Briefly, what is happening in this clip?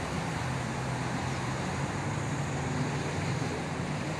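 An engine running steadily.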